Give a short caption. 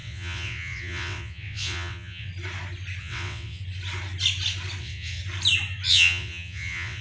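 A flock of mynas chirping and calling as they feed.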